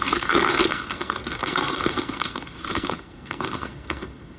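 Foil wrapper of a 2018 Series 1 baseball card pack being torn open and crinkled by hand. The crackling is loudest in the first three seconds, then thins out and stops.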